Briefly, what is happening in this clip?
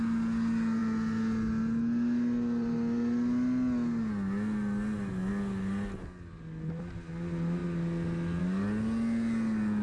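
Turbocharged snowmobile engine running hard at a steady high pitch while the sled ploughs through deep powder.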